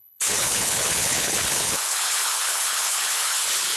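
Compressed air blasting from an air blow gun nozzle on a compressor hose: a loud steady hiss that starts abruptly about half a second in, with a deeper rush that drops away about two seconds in. The jet is pointed upward, holding a screwdriver floating in the air stream.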